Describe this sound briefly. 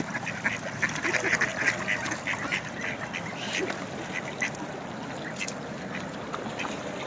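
Mallard ducks quacking.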